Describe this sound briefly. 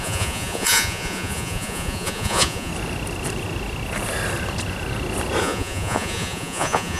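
Crickets trilling steadily in one high tone, with a few short knocks and rustles from a landing net being handled and footsteps on grass.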